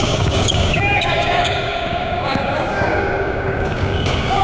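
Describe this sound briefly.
Basketballs bouncing on a hardwood gym floor during play, with indistinct players' voices echoing in a large gym.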